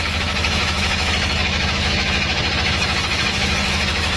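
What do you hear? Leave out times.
Large band sawmill running steadily, its blade cutting lengthwise through a wide log: a constant low machine hum with the steady noise of the cut on top.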